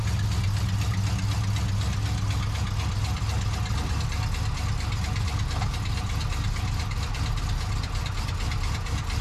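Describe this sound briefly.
1986 Jeep Grand Wagoneer's AMC 360 V8 running at idle, a steady low drone.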